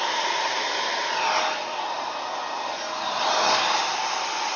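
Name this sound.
hair dryer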